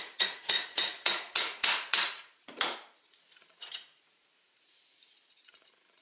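Hammer striking a thin steel rod clamped in a bench vise, bending its end into an L: a steady run of ringing metal-on-metal blows, about three a second. The blows stop about two and a half seconds in, after one last strike, and faint handling of the rod follows.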